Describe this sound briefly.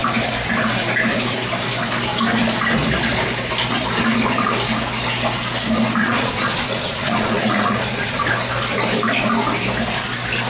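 Aquarium water trickling and bubbling with many small plops, over a steady low hum from the tank's equipment.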